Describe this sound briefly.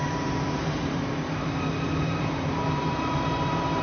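FPT Industrie Dinomax five-axis milling machine cutting gear teeth with an end mill.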